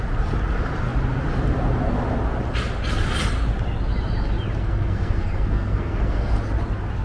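Outdoor city ambience: a steady low rumble of distant traffic, with a brief hiss about two and a half seconds in.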